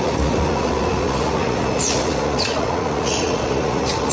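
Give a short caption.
Paper cutlery molding machine running: a steady mechanical hum with frequent short, sharp hisses and clicks as its press and pneumatic cylinders cycle.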